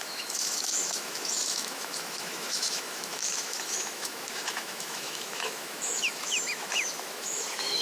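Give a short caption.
Two-day-old Cayuga ducklings peeping softly in short, high chirps while they forage, with light rustling and pecking clicks in the grass.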